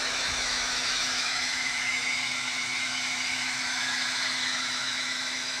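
Four-cylinder engine of a 2011 Chevrolet Tornado running steadily with the hood open, a constant hum under a loud hissing whir. It cuts off abruptly near the end.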